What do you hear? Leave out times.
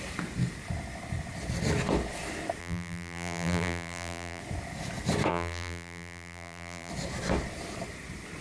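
A Maxace Amber 2S folding knife slicing fruit on a cutting board: a handful of scattered knocks as the blade meets the board.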